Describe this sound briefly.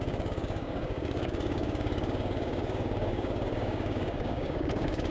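Off-road vehicle engine running steadily while riding a wet gravel and dirt track.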